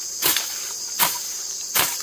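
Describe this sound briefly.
A hand tool chopping again and again into grass and soil while the ground is being cleared.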